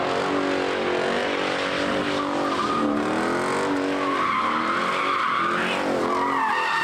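Doorless Dodge Charger spinning donuts: its engine revs rise and fall over and over while the rear tyres squeal and screech. The squeal is loudest from about four seconds in and again near the end.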